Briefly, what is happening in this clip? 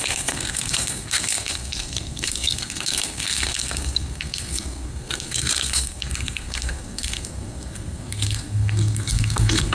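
Slime being squeezed and worked by hand, giving clusters of sharp crackling clicks and pops, with quieter pauses between the bursts.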